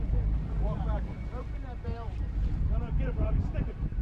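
A sportfishing boat's engine running under heavy wind buffeting on the microphone, with several voices calling out indistinctly over it.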